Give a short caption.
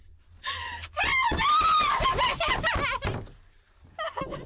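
A woman screaming in two long, high cries amid thuds and knocks of a struggle.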